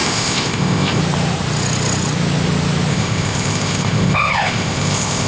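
Nursing mother cat purring steadily, the purr swelling and fading with each breath about once a second. About four seconds in, a newborn kitten gives one short mew that rises and falls.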